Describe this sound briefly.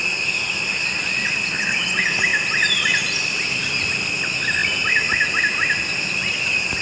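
Steady, shrill chorus of forest insects.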